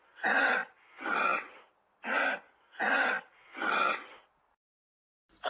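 Kangaroo giving six rasping, breathy huffs, shorter and longer ones in turn, followed by a single sharp click near the end.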